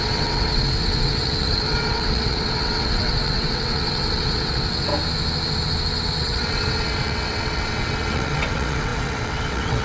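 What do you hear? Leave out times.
Doosan excavator's diesel engine running steadily close by, a low rumble with a constant high whine over it.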